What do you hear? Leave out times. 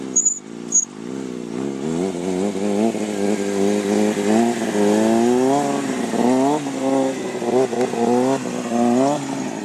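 Motorcycle engines revving up and down repeatedly as riders hold wheelies, the pitch climbing and dropping over and over.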